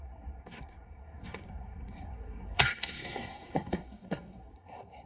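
A baseball bat smashes down on a block of ice about two and a half seconds in: one sharp crack followed by a high ringing that fades over about two seconds. A few lighter knocks of ice chunks follow.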